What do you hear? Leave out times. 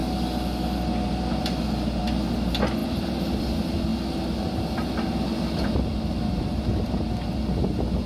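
JCB backhoe loader's diesel engine running steadily under working load as the backhoe digs a trench, with a few sharp knocks scattered through.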